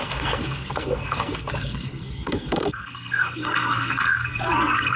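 Spinning reel being cranked as a hooked crappie is brought in, with scattered clicks, two sharp ones about two and a half seconds in. A steady low hum starts about three seconds in.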